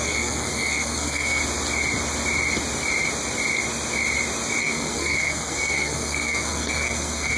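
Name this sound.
cricket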